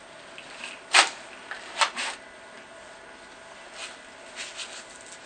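Eating sounds from biting into and chewing a crispy fried chicken sandwich: a few short, crisp crunches, the loudest about a second in, two more about two seconds in and fainter ones later.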